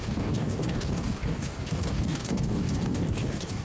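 Wind buffeting the microphone: a loud, uneven low rumble, with scattered sharp clicks and taps over it.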